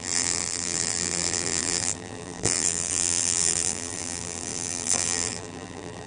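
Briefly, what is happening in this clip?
A hit being drawn through a homemade steamroller pipe.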